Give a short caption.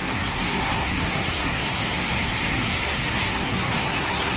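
Floodwater rushing steadily through a small irrigation canal, an even continuous rush with no break.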